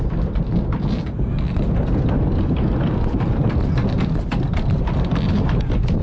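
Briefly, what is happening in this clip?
Strong wind and sea noise aboard a sailboat under way: a steady rush with a low rumble of wind on the microphone and a dense clatter of rattling from the boat's cockpit enclosure and gear.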